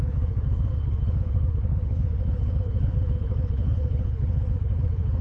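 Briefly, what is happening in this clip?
Motorcycle engine running under way with a steady low drone.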